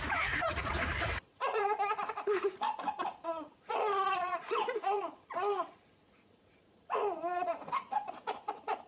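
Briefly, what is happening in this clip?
A large flock of mallards quacking and calling continuously.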